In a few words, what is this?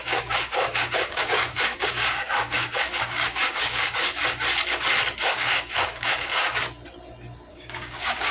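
sandpaper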